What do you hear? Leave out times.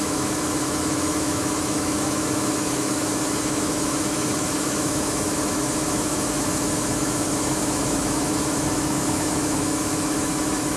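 Barge-loading machinery running steadily: a constant mechanical hum with an even hiss over it, as loose aggregate streams off the conveyor chute into the barge's hold.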